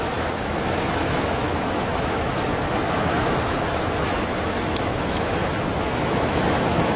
白沙灣, Shimen Dist., New Taipei City - the waves
Big waves, sound of the waves
Zoom H4n+Rode NT4(soundmap 20120625-45 )